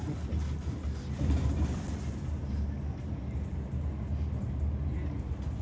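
Inside a moving bus, a steady low rumble from the engine and road.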